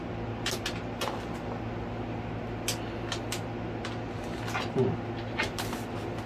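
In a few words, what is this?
model airplane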